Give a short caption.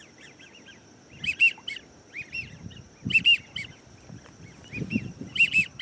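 Waterfowl calling over the marsh.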